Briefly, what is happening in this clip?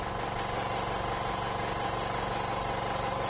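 Hydraulic press's pump motor running steadily with a constant hum.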